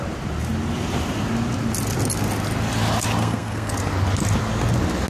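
Metal jangling from an American Staffordshire terrier's collar buckle and leash clip as the dog worries and tears at a mattress, with a few sharp clinks and rattles in the middle, over a steady low hum of street traffic.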